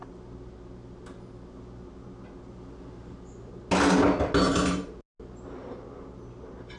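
Plates and cutlery clattering on a kitchen counter: a few light clicks, then a loud clatter in two bursts lasting about a second that cuts off suddenly.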